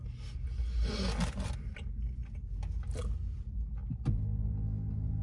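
A person chewing a mouthful of McDonald's double cheeseburger with the mouth closed, soft wet squishing and smacking close to the microphone, with a low steady hum during the last second or so.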